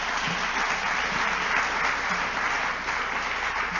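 Audience applauding steadily in a hall, thinning out near the end.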